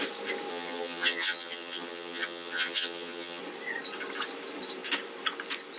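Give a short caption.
A steel spoon stirring sliced onions and green chillies frying in oil in a non-stick pan, with scattered sharp clicks and scrapes of the spoon against the pan over a low sizzle.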